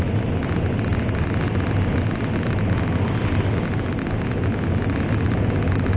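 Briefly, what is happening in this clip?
Steady, loud low rumble and rush of an N700-series Shinkansen running at speed through a tunnel, heard from inside the passenger cabin, with faint crackling ticks over it.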